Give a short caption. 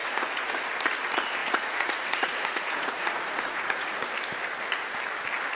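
Audience applauding at the close of a speech.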